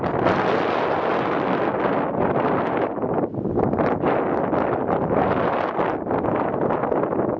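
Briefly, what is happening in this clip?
Dash 8 Q400 turboprop passing low overhead, a drone carrying steady propeller tones.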